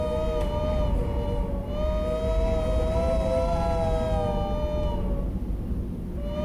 whistling window seal ... in double glazing unit ... olympus ls14 integral mics ... farmhouse tower ...
Alba / Scotland, United Kingdom, 1 February 2022